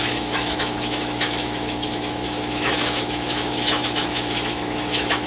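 Soft rustling of a silk veil being pulled from a box and unfolded, over a steady electrical hum. There is a brief hiss about three and a half seconds in.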